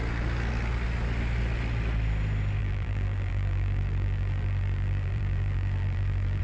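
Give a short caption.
Socata TB-9's four-cylinder Lycoming engine and propeller running steadily at taxi power, heard from inside the cabin as a loud, even drone.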